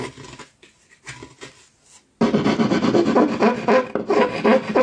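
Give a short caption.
A hand tool scraping and rasping on wood in irregular separate strokes.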